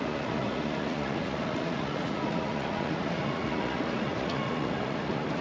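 Steady outdoor city noise: a continuous even rumble and hiss with a few faint steady hums, like machinery or traffic, and no single event standing out.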